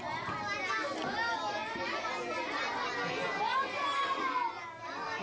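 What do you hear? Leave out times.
A roomful of children talking and calling out at once: a steady hubbub of many overlapping young voices.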